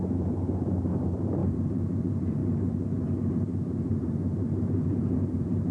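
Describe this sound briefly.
Steady low drone of a railway ferry's engines and exhaust funnels, mixed with wind on the microphone.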